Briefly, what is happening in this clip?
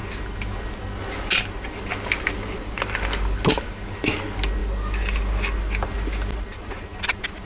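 Light clicks and taps of the plastic battery housing of a toy jumping dog being handled and worked with tweezers.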